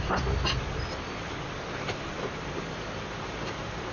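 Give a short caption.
Hammer tapping on metal, seating a round fitting into the side of a diesel engine's cast crankcase.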